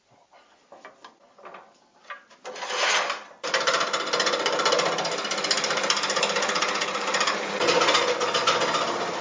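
A few light knocks and clicks as the log blank is fitted on the wood lathe, then, from about two and a half seconds in, a gouge roughing down the spinning bark-covered log with a rapid, even chatter from the interrupted cut on the uneven wood.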